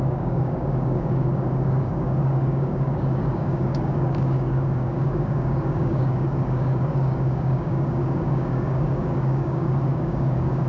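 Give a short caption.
Jet airliner cabin noise in cruise flight: the steady drone of engines and airflow, a strong low hum under a broad even rush that never changes.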